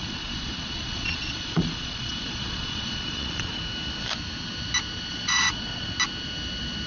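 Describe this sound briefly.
Handheld infrared thermometer in use.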